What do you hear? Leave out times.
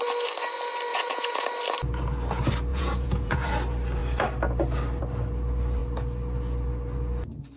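Cardboard gift box rubbing and scraping as a tight-fitting lid is worked open by hand, with many small clicks. Quieter sliding of a card sleeve and light knocks of a metal incense tin follow.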